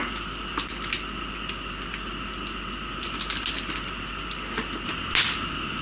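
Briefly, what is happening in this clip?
Kitchen knife chopping garlic cloves on a wooden cutting board.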